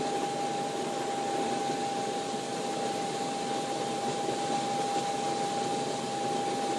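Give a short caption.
Bell 430 twin-engine helicopter in steady flight, heard inside the cockpit: a constant hum of engines and rotor with a steady high whine over it.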